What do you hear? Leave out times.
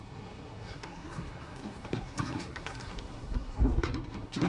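Black electrical tape being pulled off the roll and wrapped around a ground-wire connection: rustling handling noise.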